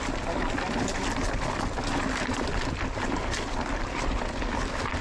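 Mountain bike tyres rolling over a gravel trail, with loose stones crunching and irregular clicks and rattles from the bike, under a rumble of wind on the microphone.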